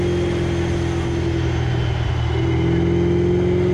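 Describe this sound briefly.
Chevrolet SS's 6.2-litre V8 running hard on a chassis dyno, with a whine from the spinning rollers and tyres that climbs steadily in pitch as speed builds. The engine note dips briefly several times and picks up again.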